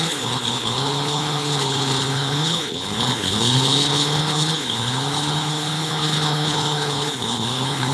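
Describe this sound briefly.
Small chainsaw cutting into the trunk of a large albizia tree.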